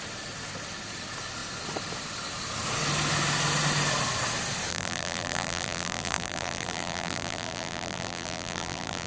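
Small pickup truck driving up a dirt road, its engine and tyres growing louder as it comes close about three seconds in, then easing off, over a steady hiss.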